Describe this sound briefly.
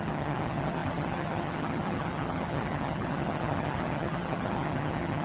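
Mountain stream rushing over boulders in a small cascade: a steady, unbroken water noise with no separate events.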